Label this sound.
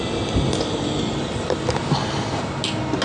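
metal clinks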